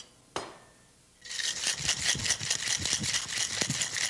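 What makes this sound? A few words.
cocktail shaker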